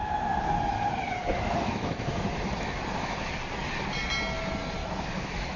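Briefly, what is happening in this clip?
WAP7 electric locomotive and LHB passenger coaches passing at high speed.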